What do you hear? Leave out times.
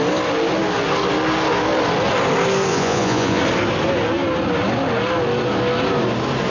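Several dirt late model race cars with V8 engines running laps on a dirt oval, their engine notes rising and falling as they go through the turns and down the straights.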